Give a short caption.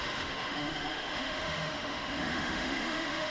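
Dirt bike engine under way, its pitch rising and falling again and again as the throttle is opened and rolled off.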